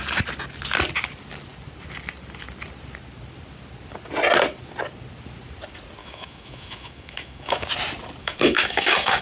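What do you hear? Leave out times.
Thin plastic moulds being handled and soft clay peeled out of them into a glass dish. Scattered sharp plastic clicks and taps come between stretches of soft crinkling and peeling.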